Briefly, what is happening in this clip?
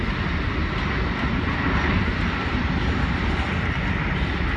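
Amtrak Acela Express train running: a steady low rumble and rail noise with a faint steady whine over it, and a single sharp click late on.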